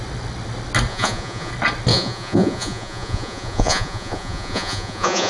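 A cat pawing at a glass tabletop and the pen lying on it: about seven light, sharp taps and clicks spread over three seconds. Near the end the sound cuts to a faint, steady room hiss.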